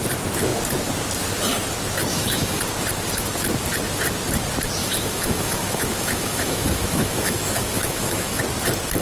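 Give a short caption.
Knife chopping lime peel finely on a wooden cutting board.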